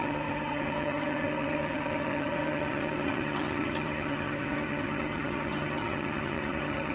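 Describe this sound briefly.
Wrecker tow truck's engine running steadily while its winch cable pulls a pickup truck out of a creek, a constant hum with a few steady tones.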